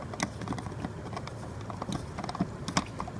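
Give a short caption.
Irregular plastic clicks and clatter as a hand fits and threads a white plastic nut onto the threaded port of an Intex pool pump fitting.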